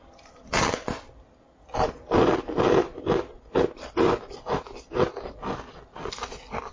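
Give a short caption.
Close-miked biting and chewing of a large, airy puffed crispy snack: dense, irregular crunching and crackling throughout, with a louder snap with each fresh bite now and then.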